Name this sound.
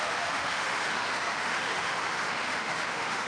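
audience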